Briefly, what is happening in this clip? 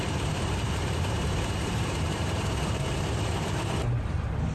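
Truck engine idling with a steady low rumble.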